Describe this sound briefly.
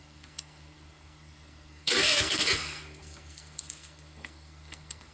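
Keys rattling.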